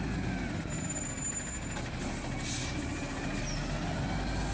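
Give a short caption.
Peterbilt 320 refuse truck with an Amrep Octo automated side-loader arm, engine running as the arm shakes out a recycling cart with a few knocks and clatters. After a brief dropout the engine rises and falls in pitch as the truck pulls along the street.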